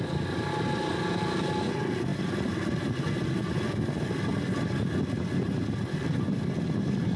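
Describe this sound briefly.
Apollo 125cc pit bike's single-cylinder four-stroke engine running under way, its note shifting with the throttle.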